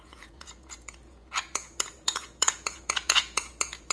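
Metal spoon scraping and clicking against a small ceramic dish as thick gochujang is scraped out of it: scattered light clicks at first, then a quicker run of scrapes and clinks from about one and a half seconds in.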